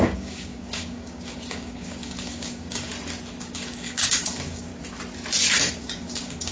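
A clear plastic envelope taped to the top of a cardboard shipping box being peeled off by hand: two short tearing rasps about four and five and a half seconds in, with light rustling and clicks between. A short thump right at the start.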